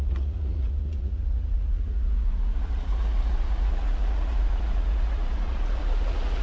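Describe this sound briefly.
Low, steady rumble of a four-wheel drive's engine heard inside the cabin.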